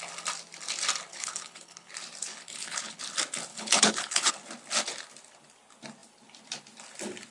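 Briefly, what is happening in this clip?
A plastic bag and loose polystyrene foam beads crinkling and rustling as they are handled, in irregular bursts with short pauses.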